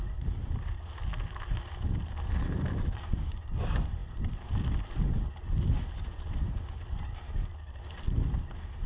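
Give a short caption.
Scott Scale 960 mountain bike ridden over a dry dirt singletrack: a steady low rumble of tyres on the trail, with wind buffeting the microphone. It grows louder and bumpier.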